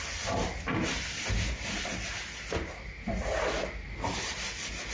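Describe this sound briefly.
A cloth wiping the inside of a microwave oven: a series of short, irregular, faint rubbing strokes against the cavity walls and ceiling.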